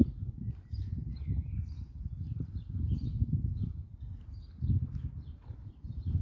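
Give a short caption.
Wind buffeting a phone microphone in uneven gusts of low rumble, with small birds chirping here and there.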